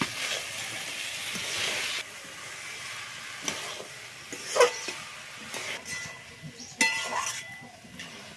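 Metal spatula stirring freshly added potato sticks into frying lentils and spices in a metal wok, scraping and clinking against the pan. The sizzling is loudest in the first two seconds, then dies down as the cold potatoes go in.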